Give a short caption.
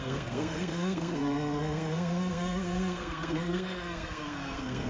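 Yamaha YZ125 two-stroke single-cylinder motocross engine running hard under throttle, its pitch climbing and dropping several times as the revs rise and fall.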